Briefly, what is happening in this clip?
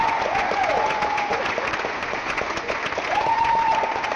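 Audience applauding loudly, many hands clapping at once, with repeated high calls from the crowd rising and falling over it.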